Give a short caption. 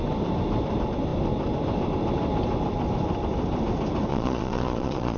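Solar race car driving on asphalt, heard from inside its cockpit: a steady loud rumble of tyre and road noise, body rattle and wind.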